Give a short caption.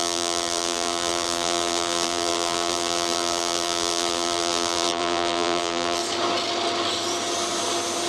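Bench disc sander running, with a small wooden lure body pressed against the disc and ground to shape: a steady motor hum under the rasp of wood on the abrasive.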